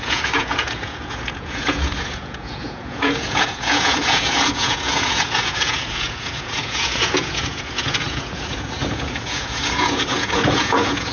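Rubbing, scraping and scattered clicks of a hand working inside an open microwave oven's cavity. It starts with a knock about three seconds in.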